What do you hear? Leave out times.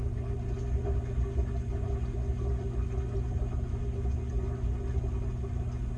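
Washing machine drum spinning, heard from inside the drum among the clothes.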